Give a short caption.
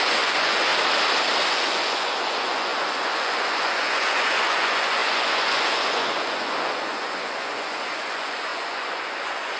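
Surf on a sandy beach.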